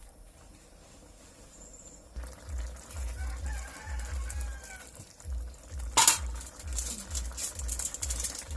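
Silicone spatula stirring thick cream sauce in a frying pan, with low rhythmic strokes about twice a second starting a couple of seconds in, and a sharp click about six seconds in. A rooster crows faintly in the background around three to four seconds in.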